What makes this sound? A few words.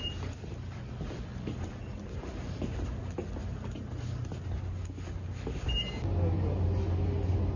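footsteps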